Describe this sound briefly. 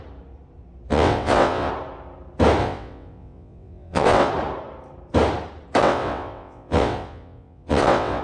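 Shots from a Beretta Pico .380 ACP pistol in an indoor range, each a sharp crack with a long ringing echo.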